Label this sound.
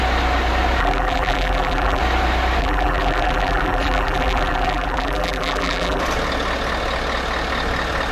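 truck engine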